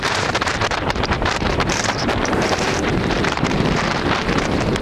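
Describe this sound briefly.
Wind buffeting the microphone of a camera riding in a moving car, over the car's steady road noise.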